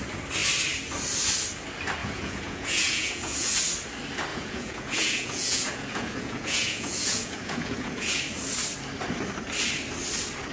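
Heidelberg Cylinder SBG die-cutting machine running, its mechanism clattering steadily, with short hisses of air from the sheet feeder repeating about once a second.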